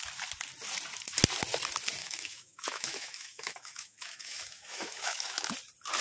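Irregular crunching and crackling of footsteps pushing through dry leaves and undergrowth.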